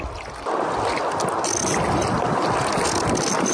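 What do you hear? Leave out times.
Wooden oars of an inflatable raft stroking through river water, splashing with each pull, with a few light knocks in between.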